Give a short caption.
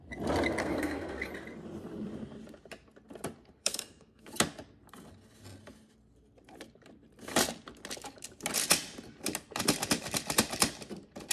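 Irregular clicking, knocking and clattering of hard plastic as toy garbage trucks' lifting arms are worked by hand and small plastic wheelie bins are tipped and set down on a wooden floor.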